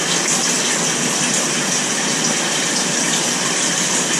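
Steady rush of water pouring and churning into a large aquarium tank, an even hiss with no breaks.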